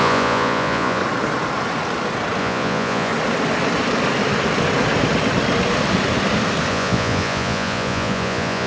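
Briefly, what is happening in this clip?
Road traffic noise.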